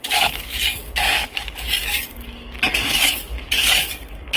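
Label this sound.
shovel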